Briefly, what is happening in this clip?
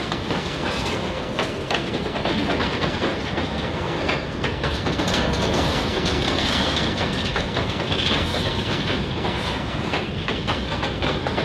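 Open-top hopper cars of a freight train rolling past at a steady speed, their wheels clicking and clattering on the rails in a continuous clickety-clack.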